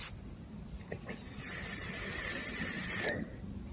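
A pencil scratching on paper for about two seconds as a child-sized cursive letter s is written, with a few faint taps of the pencil touching the paper before it.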